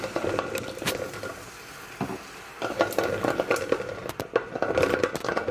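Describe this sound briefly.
Metal spoon stirring milk into hot caramelised sugar in a metal pot, scraping the bottom and clinking against the sides.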